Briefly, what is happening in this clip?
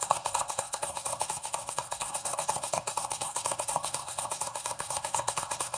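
Hand pin drill boring through cured UV resin into polymer clay.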